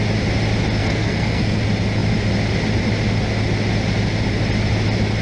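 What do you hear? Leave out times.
Cessna 172's engine and propeller droning steadily as heard inside the cockpit in flight.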